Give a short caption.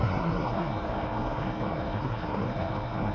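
Loud, steady rushing noise of breaking surf and wind on the microphone, heaviest in the low rumble and swelling and easing slowly, with no engine or voice.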